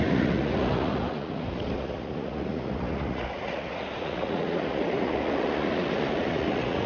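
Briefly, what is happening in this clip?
Ocean waves breaking and whitewater washing over shallow rocks, a steady rushing surf that swells and eases.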